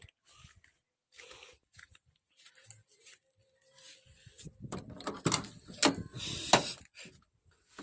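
Handling noises from getting into a pickup: a few faint clicks, then in the second half a run of knocks and clicks as the driver's door is opened and someone climbs into the cab, with the sharpest knocks near the end. The engine has not yet been started.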